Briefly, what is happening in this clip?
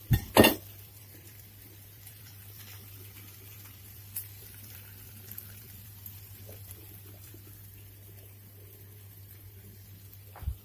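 Scattered light clicks and knocks of kitchen handling around the stove.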